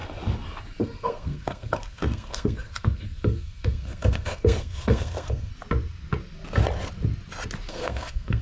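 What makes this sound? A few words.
mortar and pestle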